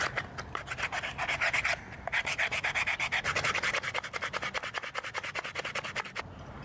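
Hand sanding a pine workpiece with sandpaper on a sanding block: rapid back-and-forth rubbing strokes, several a second, with a brief pause about one and a half seconds in. The sanding stops about six seconds in, followed by a couple of light taps.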